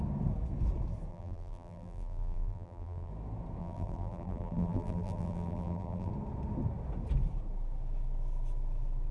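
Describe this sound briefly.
Fiat Toro's 2.0 four-cylinder turbodiesel heard from inside the cabin, pulling the pickup slowly along a rough dirt track, with knocks and rattles as it rides over the ruts.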